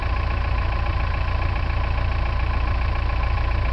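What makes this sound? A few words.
car engine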